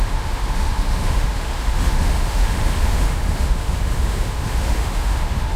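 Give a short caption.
Loud, steady wind rushing over an action camera's microphone on a road bike descending fast, with a deep rumble and no break.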